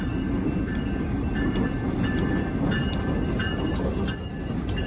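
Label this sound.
diesel locomotive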